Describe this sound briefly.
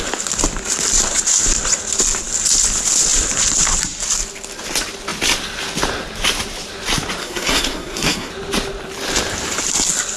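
Quick footsteps crunching through dry leaf litter.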